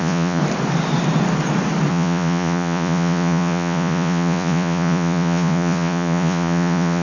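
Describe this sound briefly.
Steady outdoor background noise: an even low hum with a faint hiss over it, unchanging throughout.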